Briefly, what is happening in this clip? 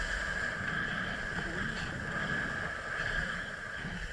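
Skis sliding and scraping over packed snow at speed, mixed with wind rushing past the camera.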